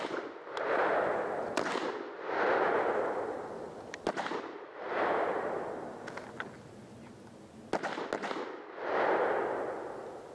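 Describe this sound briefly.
M1 Garand rifle fire in .30-06.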